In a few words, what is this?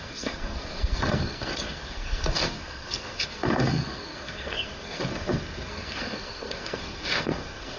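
knocking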